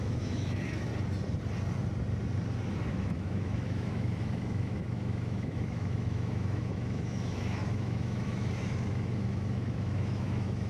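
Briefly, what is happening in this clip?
Engine and road noise of a moving vehicle, heard by a rider: a steady low engine drone under rushing noise.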